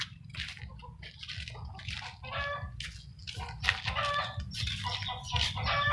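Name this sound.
animal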